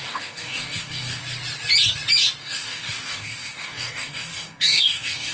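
Coucal chicks giving high, harsh begging squawks while being hand-fed: two calls in quick succession about two seconds in, and another about five seconds in. Under them runs a fast, steady, high-pitched pulsing.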